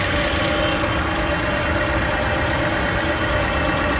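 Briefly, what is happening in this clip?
Honda CR-V's four-cylinder engine idling steadily after a top overhaul of its cylinder head.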